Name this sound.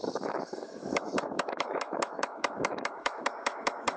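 machine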